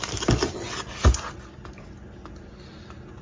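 Two dull knocks, about a second apart, then a faint rub and rustle: a cardboard tool box being handled and turned on a countertop.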